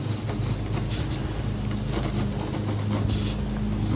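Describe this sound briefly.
Pencil scratching on an acrylic-painted canvas as a shape is drawn in light strokes, over a steady low hum.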